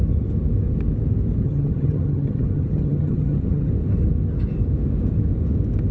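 Steady low rumble inside the cabin of an Airbus A320 on approach, the engines and the rushing airflow heard from a seat over the wing.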